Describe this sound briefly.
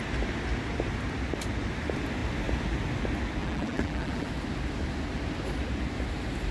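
Steady city traffic and street noise at a tram stop where a KVB light-rail tram stands waiting, with a few faint clicks here and there.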